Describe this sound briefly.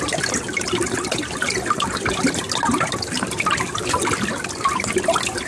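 A small stream trickling and gurgling, with many small irregular plops and bubbles over a steady rush of water.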